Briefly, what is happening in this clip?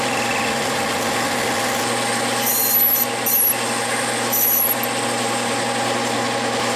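Clausing metal lathe running steadily, with a steady hum, while a 3/32-inch cutoff tool cuts undercut grooves into 5/8-inch bar stock turning between the chuck and the tailstock centre.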